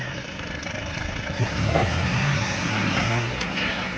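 Mahindra 265 tractor's three-cylinder diesel engine running as it pulls its trolley away, growing louder about one and a half seconds in.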